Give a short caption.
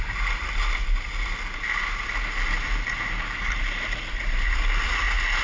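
Skis hissing and scraping over packed snow during a downhill run, with wind rumbling on the microphone.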